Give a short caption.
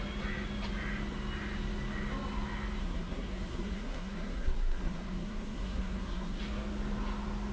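A parked vehicle's engine idling with a steady hum, heard from inside the cab.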